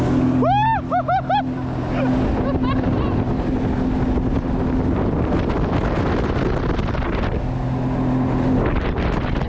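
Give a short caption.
Sea-Doo personal watercraft engine running steadily under way, with wind and water rush on the microphone.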